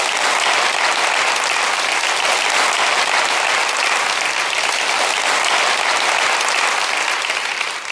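Audience applauding, a dense patter of many hands, swelling in at the start and fading out near the end.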